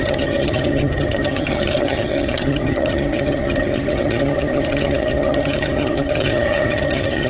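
Bicycles rolling along a paved bridge path: a steady low rumble with a faint constant whine and a few small clicks and rattles.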